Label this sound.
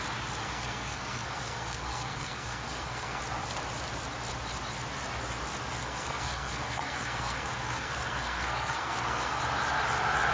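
steam locomotive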